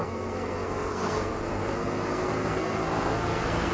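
Honda Varadero 125's small V-twin engine running steadily under way, mixed with a constant rush of wind over the helmet microphone.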